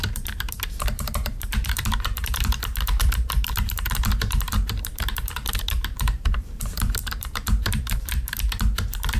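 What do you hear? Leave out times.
Fast, continuous typing on a Keychron K3 (version 1) low-profile mechanical keyboard with clicky blue switches: a rapid stream of sharp key clicks.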